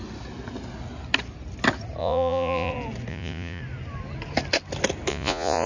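Skateboard wheels rolling on smooth concrete with a steady low rumble, broken by several sharp clacks. A voice calls out briefly about two and a half seconds in.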